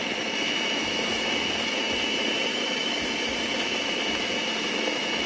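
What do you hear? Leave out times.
Electric food chopper running without a break, grinding chicken mince with bread into kofta paste.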